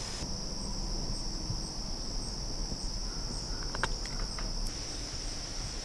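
Insects chirring in one steady high-pitched drone, with a few faint clicks about four seconds in, over a low rumble.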